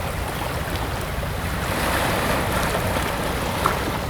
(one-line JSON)
{"title": "龍門漁港, Huxi Township - At the beach", "date": "2014-10-21 10:32:00", "description": "At the beach, Sound of the waves\nZoom H2n MS +XY", "latitude": "23.56", "longitude": "119.67", "altitude": "12", "timezone": "Asia/Taipei"}